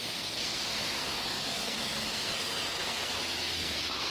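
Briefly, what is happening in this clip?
Heavy rain hissing steadily on a flooded road, with cars and microbuses passing and their tyres swishing through the standing water.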